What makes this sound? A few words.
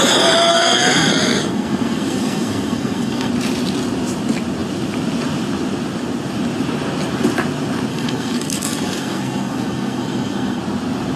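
cough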